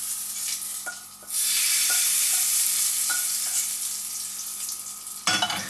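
Hot oil tempering (mustard seeds, urad dal, curry leaves, dried red chillies) sizzling in a steel pan and over the chutney as it is poured on. The sizzle grows louder about a second in. A few light metal clinks come from the steel pan and spoon.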